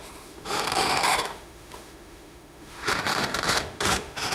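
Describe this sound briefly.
Hand carving gouge paring maple, each push slicing off a long curled shaving with a short scraping hiss.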